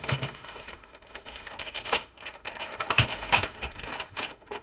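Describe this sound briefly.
Plastic and die-cast parts of a transforming robot figure being handled and pushed together: a run of irregular small clicks and knocks as tabs are worked into their slots.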